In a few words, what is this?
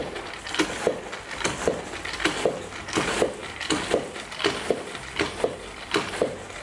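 spin mop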